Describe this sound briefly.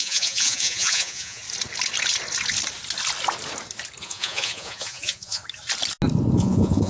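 Water dripping and trickling off a wet fishing net as it is hauled up and handled, a quick irregular patter of drips and small splashes.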